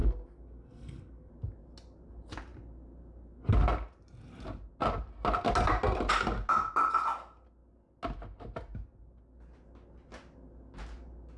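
Plastic parts of a Presto PopLite hot air popcorn popper being handled: the clear hood is lifted off and set back on its black chute. A loud thunk comes about four seconds in, a burst of plastic clattering and scraping follows around six seconds, and then light scattered knocks.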